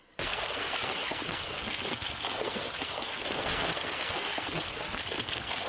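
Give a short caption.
Heavy splashing of people thrashing through shallow sea water.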